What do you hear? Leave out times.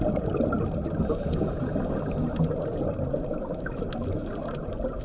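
Underwater bubbling and gurgling of scuba divers' exhaled air rising from their regulators, a steady dull rush of water noise.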